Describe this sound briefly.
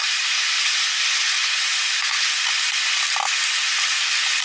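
A chisel struck with a mallet, chopping out a half lap joint in a pine leg.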